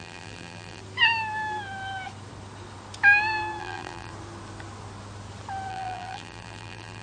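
A cat gives three long, drawn-out meows, each falling slightly in pitch, with the third fainter. These are warning calls in a standoff with another cat over a contested resting spot.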